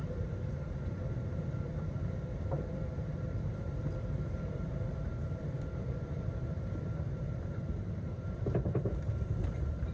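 Steady low rumble inside the cabin of a Boeing 777-200ER rolling on the ground after landing, with a few short rattles and knocks near the end.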